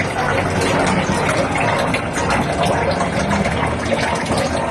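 Water splashing and trickling in a basin as hands work in it, with many small irregular splashes.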